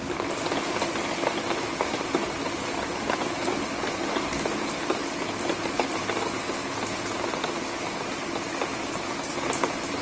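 Thunderstorm rain falling steadily: a constant hiss dotted with many small ticks of individual drops, with no thunder.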